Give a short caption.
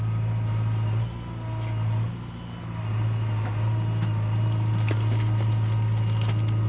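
JCB backhoe loader's diesel engine running steadily under load while the backhoe digs wet clay and swings up to dump it into a trailer, with scattered knocks and clanks from the bucket and arm.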